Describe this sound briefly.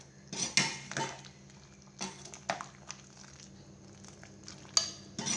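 Steel ladle clinking and knocking against a stainless steel pot and a bowl as soup is ladled out, in irregular strikes with a few louder ones. A faint steady low hum runs underneath.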